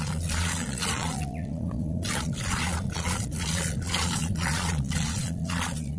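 Hand-milking a cow: milk squirting from the teats into a plastic bucket, a short hissing squirt about twice a second as the hands alternate, over a steady low rumble.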